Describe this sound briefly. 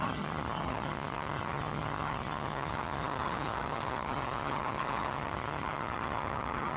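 Steady roar of city street traffic, an even wash of noise with a low rumble underneath.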